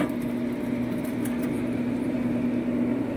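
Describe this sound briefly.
Steady motor hum of a running Pit Boss pellet smoker.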